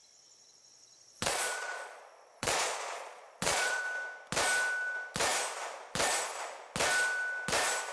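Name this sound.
pistol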